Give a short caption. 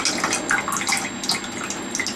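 A small electric tabletop fountain: a thin stream of water trickling and dripping steadily into its bucket and basin.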